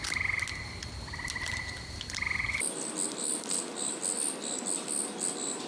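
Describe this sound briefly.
Frogs calling in the background, short trilled notes repeated over and over.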